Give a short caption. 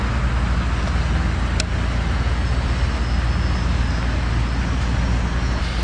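Steady low rumble and hiss of outdoor background noise, even throughout, with no distinct events.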